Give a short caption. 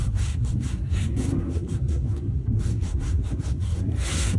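Kneaded eraser rubbed quickly back and forth over watercolour paper: a soft, fast, even scratching.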